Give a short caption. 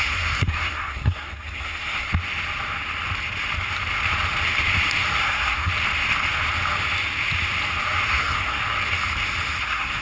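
Skis scraping over packed snow during a downhill run, with wind buffeting a GoPro's microphone and a few dull knocks.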